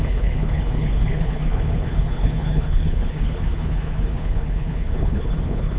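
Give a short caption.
Passenger ferry's engine running with a steady low rumble.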